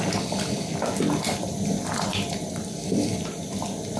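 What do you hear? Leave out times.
Wooden spoon stirring a thick stew of peas, potatoes and meat in an aluminium pot, the liquid sloshing, with the spoon knocking against the pot now and then.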